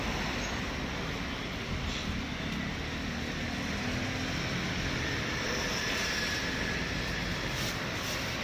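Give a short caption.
Steady street traffic rumble.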